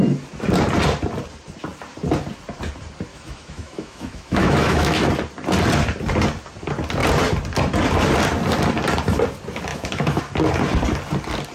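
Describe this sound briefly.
Cooking sounds from a wok of chicken curry.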